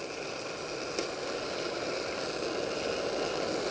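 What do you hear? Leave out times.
PT-1 primus pressure stove burning steadily, turned down, under a pot of boiling water, with a spoon stirring the dumplings in the pot.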